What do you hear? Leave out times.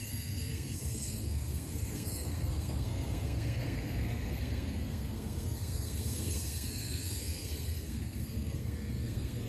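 Intermodal freight cars (trailers on flatcars and double-stack containers) rolling past at track speed: a steady low rumble of wheels on rail, with faint high wheel squeals now and then.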